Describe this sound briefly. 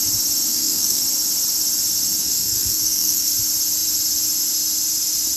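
Cicadas singing in the tree canopy: a steady, high-pitched shrill chorus without pause.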